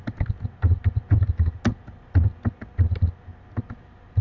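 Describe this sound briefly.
Typing on a computer keyboard.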